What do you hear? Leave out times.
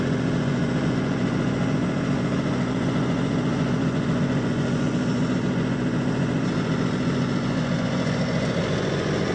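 2002 New Holland TN55 tractor's diesel engine idling steadily.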